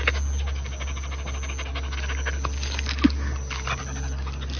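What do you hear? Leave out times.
A dog panting rapidly and steadily over a constant low rumble, with a few sharp clicks.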